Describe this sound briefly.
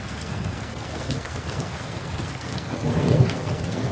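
Steady rain falling in a forest, a soft hiss with scattered drop ticks.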